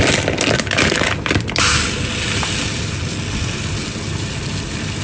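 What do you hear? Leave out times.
Plastic bag of uncooked rice crinkling and crackling as its bag clip comes off and the bag is opened.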